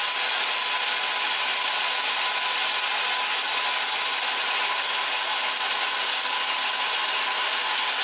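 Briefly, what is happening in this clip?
A 1968 Kenmore top-loading washing machine agitating a load, its agitator churning clothes and wash water. The motor and drive make a steady mechanical whir with a constant tone.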